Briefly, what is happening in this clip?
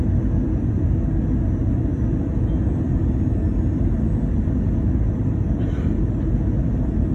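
Steady cabin noise inside an Airbus A319: an even low rumble of engines and airflow.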